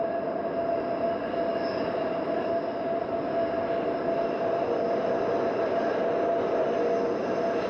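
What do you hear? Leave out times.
Wheel squeal from an empty car-transporter freight train's rigid-axle wagons rounding a tight curve, their wheel flanges running up against the outer rail. A loud, continuous screech of several shrill tones at once, the highest ones fading in and out over the rumble of the passing wagons.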